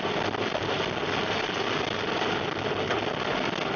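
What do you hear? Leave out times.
Heard from inside a car driving through a tornado's outer winds: a loud, steady roar of wind and rain against the car, with scattered sharp hits on the body.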